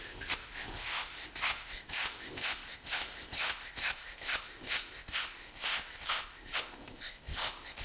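Hand trigger spray bottle being pumped in a quick, even run of short hissing squirts, between two and three a second, soaking a potted palm's leaves with a homemade antifungal spray.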